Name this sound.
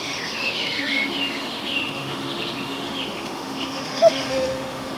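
cuckoo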